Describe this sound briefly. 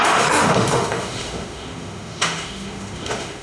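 A few scattered knocks and clicks.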